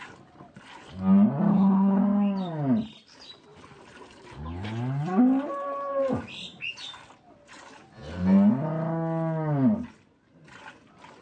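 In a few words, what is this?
cow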